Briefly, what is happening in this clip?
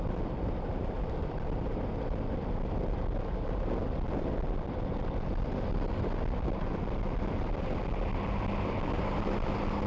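Steady road and wind rumble from a moving vehicle, with an engine running underneath.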